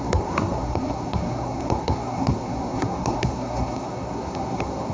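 Stylus tapping and clicking on a tablet screen while handwriting: about a dozen faint, irregular sharp clicks.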